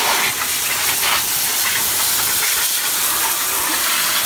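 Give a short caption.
Steady stream of water from a garden hose, not a pressure washer, hissing and splashing over a Jeep Wrangler's engine bay as it is rinsed down.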